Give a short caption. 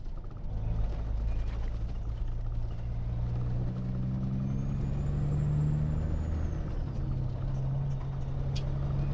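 Peterbilt 379's diesel engine heard from inside the cab as the truck drives.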